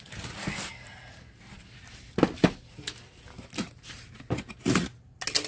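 Cardboard boxes being handled and opened: a light rustle of cardboard, then a handful of sharp knocks and scrapes as flaps are pulled open and the box is moved.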